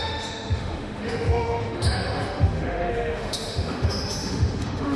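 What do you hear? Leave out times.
Live basketball play in a gym hall: a ball bouncing on a hardwood court, sneakers squeaking and players calling out to each other.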